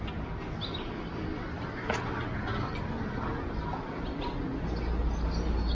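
Outdoor street ambience with small birds chirping in short, scattered calls over a steady background hiss. There is a sharp click about one and a half seconds in, and a low rumble builds near the end.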